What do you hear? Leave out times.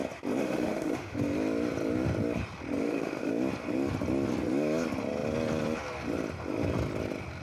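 Beta Xtrainer 300 two-stroke dirt bike engine being ridden hard, its pitch rising and falling again and again with the throttle.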